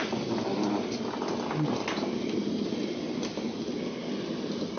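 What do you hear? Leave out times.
Ragdoll kittens at play, giving a few short, faint meows now and then, with scattered knocks and clicks from their scuffling and batting at plastic ring toys on a tile floor.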